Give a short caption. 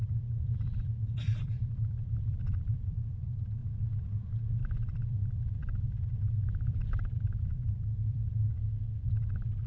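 Car engine and road noise heard inside the cabin.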